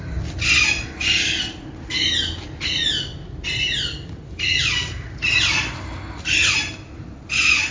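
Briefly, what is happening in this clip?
Indian ringneck parakeet squawking over and over.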